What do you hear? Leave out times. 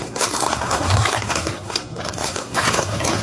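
Wrapping paper crinkling and rustling in irregular crackles as it is folded and creased around a gift by hand.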